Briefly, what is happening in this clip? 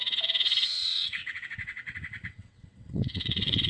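Caged common iora (sirtu) singing: a few short whistled notes.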